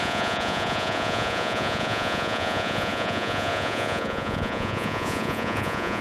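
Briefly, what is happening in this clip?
Vario EC135 scale model helicopter running on the ground, its main rotor turning: a steady rotor whir with a motor and gear whine.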